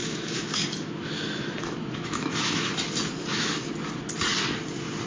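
Dry salt-and-spice curing mix crunching and rustling in a stainless steel bowl as a herring fillet is pressed into it by hand, in several irregular strokes with a few sharper clicks.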